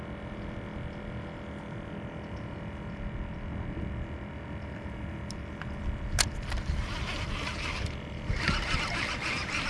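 Boat motor running steadily, a hum with several even tones. Two sharp clicks come in the middle, and a louder rushing noise over the last few seconds.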